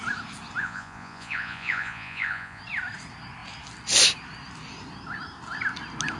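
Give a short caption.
A bird calling: short rising chirps repeated quickly in two runs.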